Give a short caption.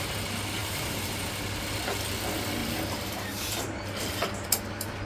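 Cloth being handled and folded on a countertop.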